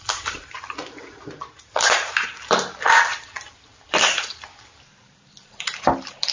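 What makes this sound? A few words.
slime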